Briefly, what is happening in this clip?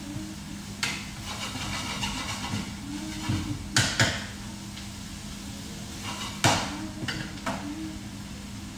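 Shrimp and wild leeks sizzling in a frying pan while a spatula stirs them.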